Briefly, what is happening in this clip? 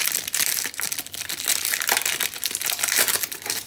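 Crinkling and tearing of a Pokémon card pack's wrapper as it is opened by hand.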